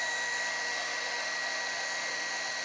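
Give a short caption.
Hot-air heat gun blowing steadily onto a circuit board to melt the solder of a surface-mount LED: an even rushing hiss from its fan with a steady high whine over it.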